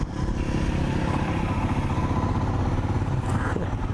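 Royal Enfield Himalayan's 411 cc single-cylinder engine running steadily as the motorcycle is ridden along.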